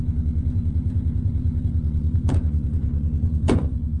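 2006 Subaru Impreza WRX STI's flat-four engine idling with a steady, even pulsing note. Two brief knocks cut in, one about two and a half seconds in and one near the end.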